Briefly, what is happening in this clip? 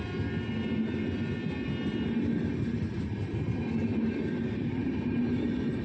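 Red-and-grey LHB passenger coaches of an Indian Railways train rolling past at speed: a loud, steady rumble of wheels on rail.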